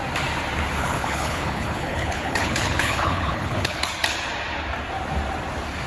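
Ice hockey game in an arena: steady rink noise with a cluster of sharp clacks of sticks and puck a little before the middle.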